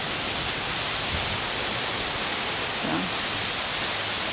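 Steady rush of water from an ornamental plaza waterfall: an even hiss with no breaks.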